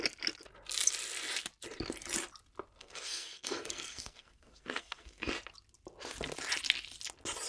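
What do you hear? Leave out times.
Close-miked eating sounds: crunching bites of honey-glazed fried chicken and slurps of spicy stir-fried ramen noodles, with chewing, in irregular bursts and pauses.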